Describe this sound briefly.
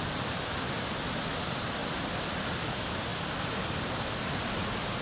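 A steady, loud rushing noise with no pitch, like running water or hiss.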